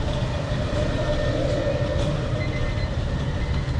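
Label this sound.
train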